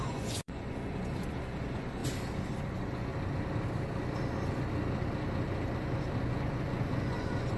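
Diesel semi-truck engine idling steadily, a low rumble heard from inside the cab, with a brief hiss about two seconds in.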